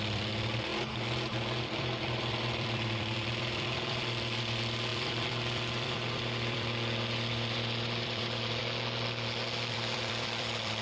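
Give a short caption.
Fiat 1580 tractor's six-cylinder diesel engine running flat out under full load, pulling the heavy sledge. The note holds steady.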